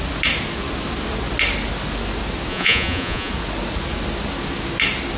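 Four short, sharp clicks at uneven intervals as a stylus taps buttons on a touchscreen display.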